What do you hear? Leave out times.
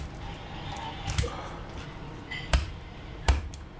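A large kitchen knife cutting through a raw fish fillet and knocking on a wooden cutting board: about five sharp knocks.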